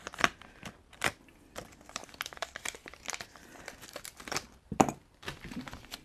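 Plastic packaging crinkling and crackling as aluminium RC tie rods are unwrapped, with a few louder sharp clicks among the crackle.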